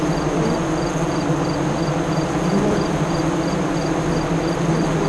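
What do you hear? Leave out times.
Honey bees at a hive entrance buzzing.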